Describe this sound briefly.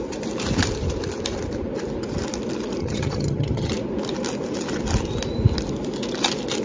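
Small plastic bags of jewelry findings crinkling and rustling as they are handled and sorted, with a few soft knocks, over a steady low background hum.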